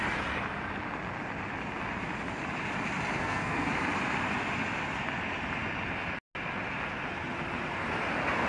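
Steady rush of heavy rain and wind on a phone microphone held under an umbrella. A car's tyres hiss through standing water as it passes close by near the start. The sound cuts out completely for a moment about six and a half seconds in.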